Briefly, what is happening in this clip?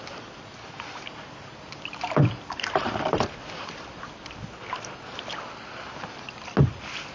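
Kayak in choppy, wind-driven lake water: waves slapping and splashing against the hull and paddle strokes, with rumbling wind on the microphone and many sharp knocks.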